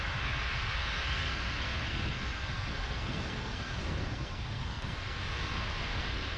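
Car driving on a rain-wet road: a steady hiss of tyres and rain over a low road rumble.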